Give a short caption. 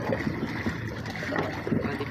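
Dragon boat paddles stroking through the water: splashing and gurgling, with irregular short clicks.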